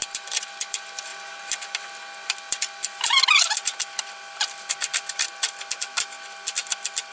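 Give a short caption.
Kitchen knife chopping an onion on a plastic cutting board.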